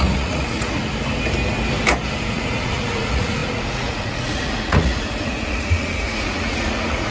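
Two sharp knocks, the second louder, as a cover panel is handled and set against a boat's helm console, over a steady low hum.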